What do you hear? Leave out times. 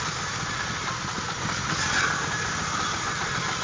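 Band saw running steadily while cutting along a curve through a thick wooden plank, sawing out a curved chair leg.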